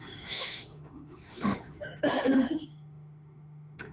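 A person coughing three times in quick succession, each cough a short loud burst.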